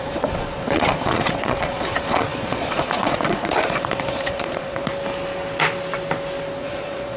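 Paper leaflet being folded and handled, a run of crinkles and small taps, then a single sharp tap later on as the folded booklet meets the wooden table. A faint steady hum runs underneath.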